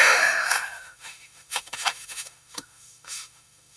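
Tarot cards being slid and laid down on a cloth-covered table. A soft brushing slide lasts about a second, then comes a few faint taps and clicks of cards being handled.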